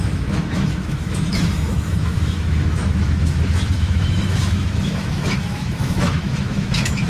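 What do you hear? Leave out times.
Light engine consist of GE diesel-electric locomotives rolling slowly past, their engines running with a steady deep rumble. Wheels clicking over the rails now and then.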